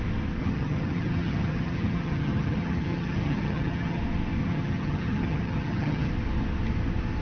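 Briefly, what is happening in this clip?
Steady low rumble with a constant hum over it and no distinct events.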